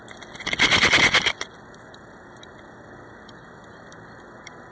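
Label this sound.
dog harness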